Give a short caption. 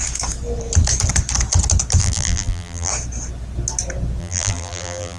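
Typing on a computer keyboard.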